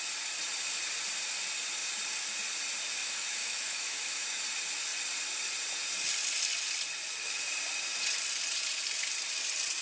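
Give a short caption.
Kitchen tap running steadily, filling a 2-litre plastic soda bottle with water.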